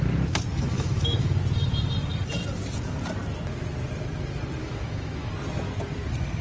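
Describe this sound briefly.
Street traffic: motorbikes and cars passing in a steady low rumble that swells and fades.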